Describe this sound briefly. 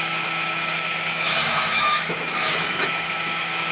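Homemade cradle-type firewood circular saw, a 600 mm blade at 1600 rpm belt-driven by a 4 kW motor, running with a steady hum.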